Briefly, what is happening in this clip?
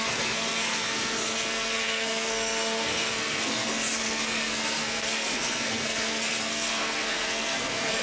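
Hydraulic waste-paper baler running: a steady machine drone with a constant hum and its overtones, the hum swelling a little at times.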